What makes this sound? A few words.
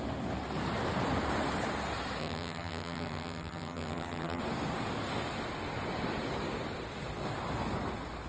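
waves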